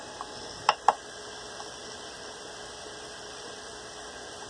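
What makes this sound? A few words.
stepper motor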